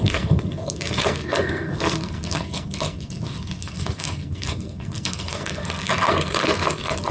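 Crinkling and rustling of a metallic plastic bubble mailer being torn open and handled by hand, in irregular bursts that grow louder and busier near the end.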